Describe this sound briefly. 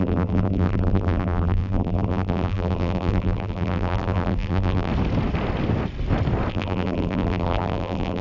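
Wind buffeting the camera microphone and tyres on rough asphalt as a mountain bike coasts fast downhill: a loud, steady low rush with short knocks from bumps in the road.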